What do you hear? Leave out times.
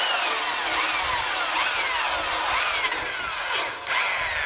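Electric angle grinder grinding rust off a corroded steel mower deck. Its pitch keeps dipping and recovering as the attachment bites the metal.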